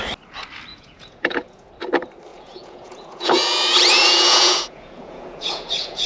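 Cordless drill running once for about a second and a half, its pitch rising as the motor spins up and then holding steady as it drives a screw through the wooden nest box into the tree.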